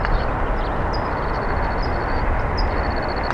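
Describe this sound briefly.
Open-country ambience.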